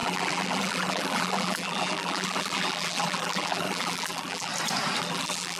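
Dry leaf litter crackling in about six short, sharp clicks as young macaques scuffle and scamper over the ground, against a steady background drone.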